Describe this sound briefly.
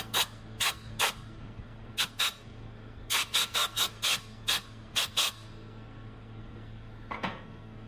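Short hissing spray bursts of cleaner aimed at an engine-bay wiring connector to clean it before reassembly.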